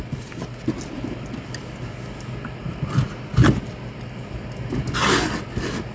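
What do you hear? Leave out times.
Scissors snipping and sliding along the packing tape of a cardboard box, with scattered clicks and scrapes of the cardboard being handled.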